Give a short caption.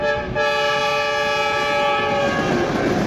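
A distant freight train runs faintly.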